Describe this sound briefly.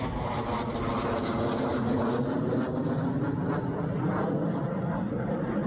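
Loud jet-engine noise from a fighter jet flying overhead and climbing away.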